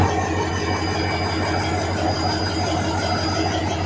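GMU-30 diesel-electric locomotive idling: a steady low engine drone with a faint thin high whine over it, a little quieter shortly after the start.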